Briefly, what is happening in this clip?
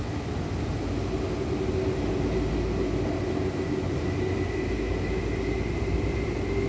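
Tokyu 8500 series electric train with Hitachi traction motors running, heard from inside the car: a steady rumble of wheels and running gear under a thin high whine.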